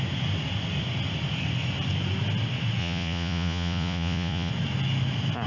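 A steady low rumble of background noise with nothing else distinct, and one short spoken word near the end.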